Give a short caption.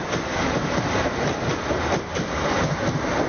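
Irish Rail 8520 class DART electric multiple unit passing close by, its wheels clattering on the rails with many sharp clicks.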